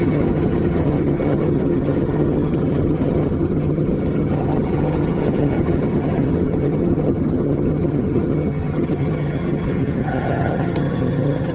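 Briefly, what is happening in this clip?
Caterham Seven race car's engine heard from the cockpit, held at steady revs.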